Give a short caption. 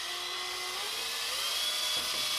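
Ryobi cordless drill boring pilot holes into the plastic kayak hull, in two runs.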